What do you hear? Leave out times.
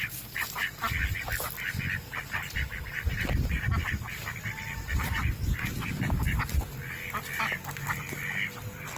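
Waterfowl calling repeatedly, with honking, quacking calls, over footsteps crunching on dry, cracked earth and brushing through dry scrub, with irregular low thuds.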